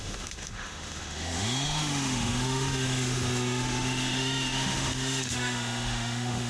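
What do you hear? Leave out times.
Gas chainsaw cutting through fallen logs in four long passes, its pitch held steady under load and falling back to idle between cuts.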